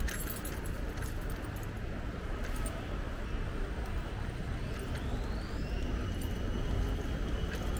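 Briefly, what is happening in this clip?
Steady low rumble of city road traffic heard from an electric bike.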